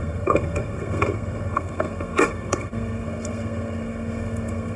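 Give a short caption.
Plastic clicks and knocks from handling a Dymo label writer and its label-roll spool.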